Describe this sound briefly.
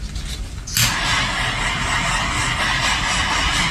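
Small handheld gas torch clicking as it lights.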